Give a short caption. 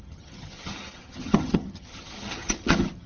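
Hands squeezing and poking slime, making a rapid string of sticky clicks and pops.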